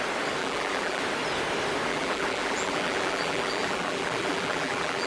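Steady rushing of flowing river water, an even hiss that does not change, with a few faint high chirps over it.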